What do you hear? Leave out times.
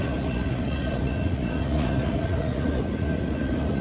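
Intermodal freight train's double-stack well cars rolling past steadily: a continuous rumble of steel wheels on rail.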